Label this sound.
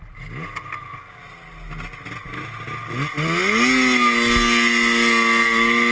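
snowmobile engine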